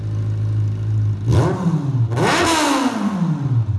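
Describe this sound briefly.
2007 Kawasaki Z1000's inline-four engine idling loudly through a muffler-deleted exhaust.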